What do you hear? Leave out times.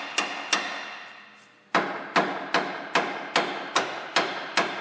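A hammer repeatedly tapping upward on a rusted Ford Explorer rear upper control arm, driving its ball-joint stud out of the spread knuckle pinch.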